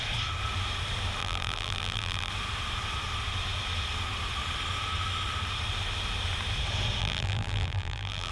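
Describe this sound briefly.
Wind rushing steadily over a GoPro camera's microphone under an open parachute canopy, a loud buffeting rumble with a faint thin whistle that comes and goes.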